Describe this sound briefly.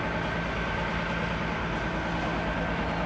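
Steady hum of a running vehicle, with a constant low drone and a thin, steady high whine over a bed of noise.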